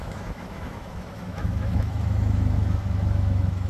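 Engine of a motor tricycle heard from inside its sidecar, running steadily, getting louder about two seconds in and staying loud.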